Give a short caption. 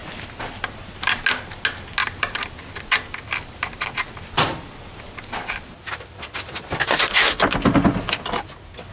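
Steel bolts and a shift-linkage lever handled and fitted by hand: scattered small metallic clicks and clinks.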